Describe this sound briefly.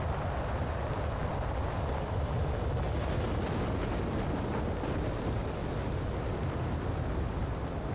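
Sci-fi alien-planet ambience: a steady, dense rushing noise over a deep low rumble, swelling slightly now and then.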